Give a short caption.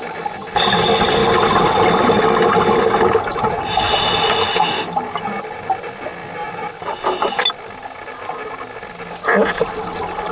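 Scuba diver breathing through a regulator underwater.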